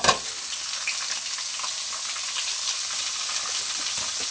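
Sliced smoked duck landing in a hot oiled nonstick pan and sizzling: a loud burst as the meat hits the pan about a quarter second in, then a steady frying hiss.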